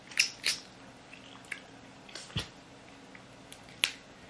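Snow crab being eaten up close: wet mouth and chewing sounds with a few sharp snaps of crab shell breaking, the loudest about two and a half seconds in.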